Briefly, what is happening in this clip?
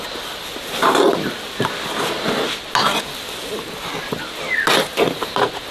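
Kitchen work sounds: irregular sharp clicks and knocks with short scraping swishes, as utensils, dishes and wooden surfaces are handled.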